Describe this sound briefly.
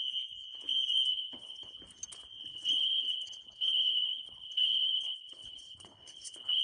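Wheelock fire alarm horns sounding in alarm.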